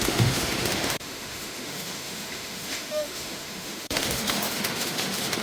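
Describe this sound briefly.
Light rain pattering, an even hiss dotted with small ticks of drops.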